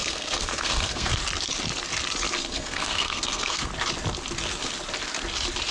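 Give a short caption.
Mountain bike riding down a rocky dirt trail: knobby tyres rolling over dirt and rock, with the bike knocking and rattling over bumps, and a low rush of wind on the microphone.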